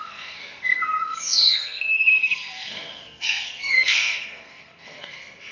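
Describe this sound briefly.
African grey parrot chicks squawking and calling without pause, many short calls overlapping, some sliding up or down in pitch. The chicks hold their beaks open as they call, the way they beg to be fed.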